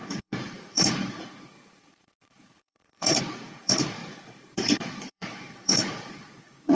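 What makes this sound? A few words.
computer clicks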